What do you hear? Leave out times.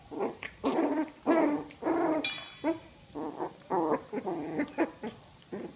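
Two puppies play-fighting, growling and grunting in rapid short bursts.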